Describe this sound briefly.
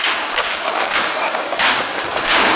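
Skateboard rolling and scraping on concrete, with several sharp clacks of the board and trucks hitting the ground.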